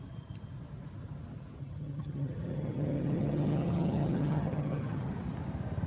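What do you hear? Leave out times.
Motor vehicle engines passing nearby.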